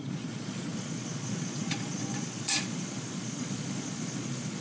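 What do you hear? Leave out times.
Steady low rush of a lit Bunsen burner flame.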